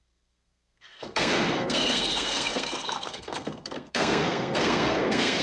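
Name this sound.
gunshot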